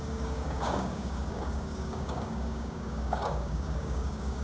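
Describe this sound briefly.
Diesel engines of a Caterpillar 320 excavator and a dump truck running steadily with a low drone.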